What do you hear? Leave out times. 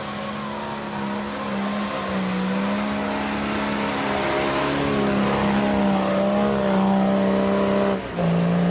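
Lifted off-road 4x4 engine held at high revs as the truck churns through deep mud with its wheels spinning.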